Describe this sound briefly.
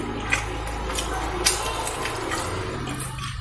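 Syrup-soaked jalebi being pulled apart by hand, with sticky, wet crackling and tearing.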